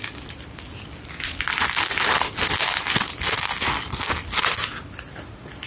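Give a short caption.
Foam-bead slime being squeezed and kneaded by hand.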